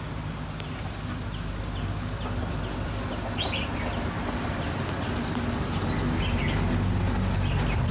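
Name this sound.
bird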